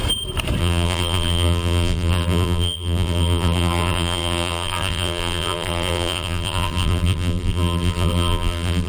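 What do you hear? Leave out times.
A mountain bike rolling fast down a rough dirt and leaf-litter forest trail, heard from a camera mounted on the bike: heavy wind rumble on the microphone with a constant clatter of knocks and rattles from the bike and its knobby front tyre over the bumps.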